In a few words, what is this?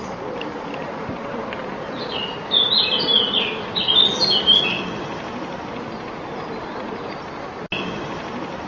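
songbird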